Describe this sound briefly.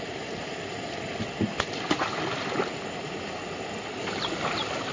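Rural outdoor ambience.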